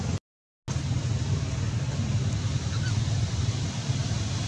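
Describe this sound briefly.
Steady low rumbling background noise.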